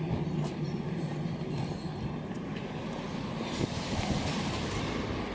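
Street traffic noise: a steady low rumble and hum, with a few faint scattered knocks.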